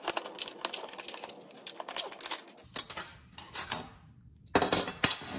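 Small metal parts clinking and knocking as a brake booster with its bolted-on steel bracket, nuts, washers and an open-end wrench is handled and turned over on a workbench. The knocks come irregularly, louder and closer together from about four and a half seconds in.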